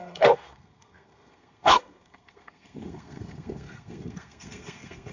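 Dogs barking in play: two sharp barks right at the start and one more about two seconds in. From about three seconds on, a low, uneven rustling noise.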